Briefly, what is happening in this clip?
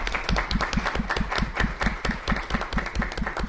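Audience applauding.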